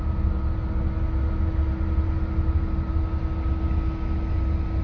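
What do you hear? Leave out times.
Large gas carrier's engines and machinery humming steadily, a few held tones over a deep rumble.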